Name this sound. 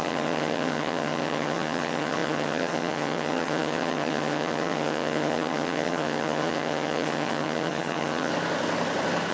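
tractor engine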